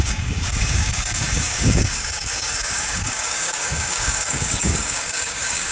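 Wind buffeting the microphone in irregular low rumbling gusts, over a steady high hiss.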